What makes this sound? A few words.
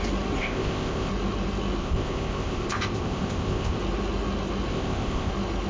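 fan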